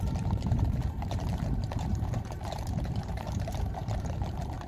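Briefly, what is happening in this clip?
Many horses' hooves clattering on the paved road as a mounted column passes at a walk, with voices murmuring.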